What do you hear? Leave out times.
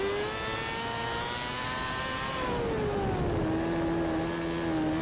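Winged micro sprint car's motorcycle-derived engine at racing speed on qualifying laps.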